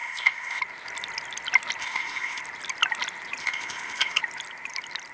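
Faucet running with low water pressure, water trickling and splashing in irregular drops, over a steady high howling tone in the pipes. The howl comes with the low pressure and is the plumbing fault in question.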